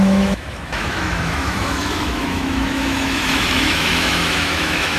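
A sports car's engine note, held steady, cuts off abruptly about half a second in. Then a Porsche 918 Spyder's V8 runs at low speed as the car creeps forward, with street noise behind it.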